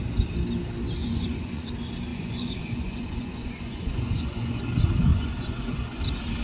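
Low vehicle rumble with a faint steady hum, swelling about five seconds in, while small birds chirp in short high notes throughout.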